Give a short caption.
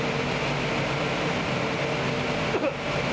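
Automatic battery washing and drying machine running steadily: water spraying inside its enclosed wash cabinets over the hum of its blower fans and motors.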